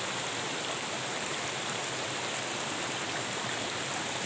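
Shallow rocky stream flowing over and around stones, a steady, even rush of running water.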